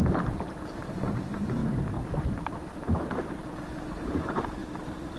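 Wind gusting on the microphone as a low, uneven rumble, strongest in the first half second. There is a short dull knock about three seconds in.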